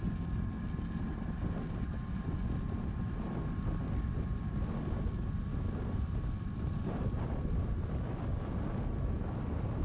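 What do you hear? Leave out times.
Wind rushing over a GoPro HERO7's microphone on a fast downhill bicycle ride: a loud, steady low rumble and rush.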